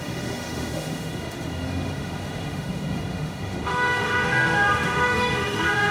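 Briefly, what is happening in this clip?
Street traffic.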